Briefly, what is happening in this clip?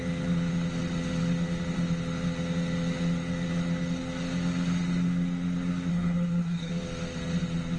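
Engine and propeller of an ultralight flying boat in flight: a loud, steady drone.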